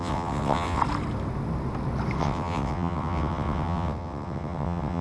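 Wind on the microphone and river water lapping against a plastic kayak, with a few light splashes and knocks in the first second or so as a small snapper (squire) is brought to the surface and scooped into a landing net.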